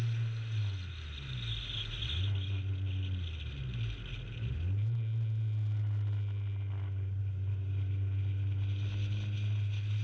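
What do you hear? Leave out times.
Honda CRX four-cylinder engine driven hard on a race track.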